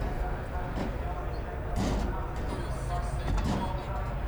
Towcester, UK - british motorcycle grand prix 2022 ... moto grand prix ...
british motorcycle grand prix 2022 ... moto grand prix free practice one ... dpa 4060s clipped to bag to zoom h5 ... wellington straight adjacent to practice start ...